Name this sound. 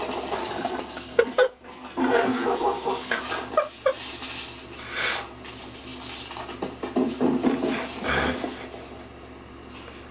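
laughter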